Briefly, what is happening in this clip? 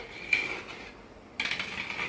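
Metal putty knife scraping wet filler paste across a wall in strokes.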